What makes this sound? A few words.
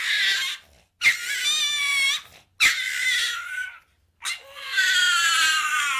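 dog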